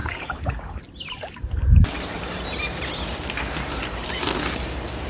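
Outdoor background noise: scattered faint sounds for about two seconds, then an abrupt change to a steady hiss with a few short, high chirps.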